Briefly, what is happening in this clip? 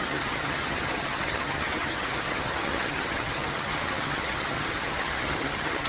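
Steady rain falling, a dense even patter of drops.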